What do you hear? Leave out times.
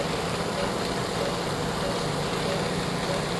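Steady low mechanical hum with a hiss and a faint high whine, the running background noise of operating-room equipment, unchanging throughout.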